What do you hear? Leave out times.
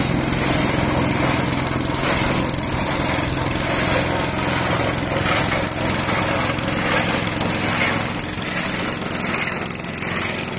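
Small single-cylinder petrol engine on a log splitter running steadily at a constant speed.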